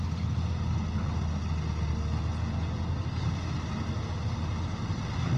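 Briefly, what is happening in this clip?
Hyundai dump truck's diesel engine running steadily as the truck drives slowly across rough ground, getting gradually louder as it comes closer.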